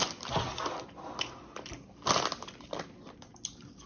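Crunching and crinkling from eating and handling food close to the microphone, with a louder burst about two seconds in and a short one near the end.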